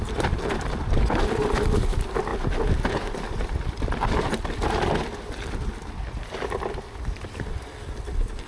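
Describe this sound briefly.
ProPain Ekano 2 mountain bike descending a rocky trail: tyres knocking and clattering over rocks, with the bike rattling over the bumps. Wind rumbles heavily on the action camera's microphone.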